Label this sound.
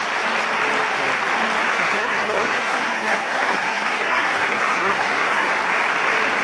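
applause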